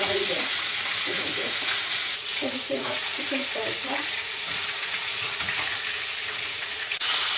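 Spice-coated marinated chicken pieces frying in hot oil in a saucepan: a steady, dense sizzle, a little quieter from about a third of the way in and louder again near the end.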